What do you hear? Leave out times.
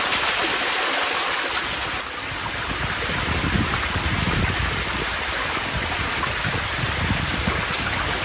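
Water of a mountain stream rushing and splashing over rocks and small falls, a steady rushing hiss.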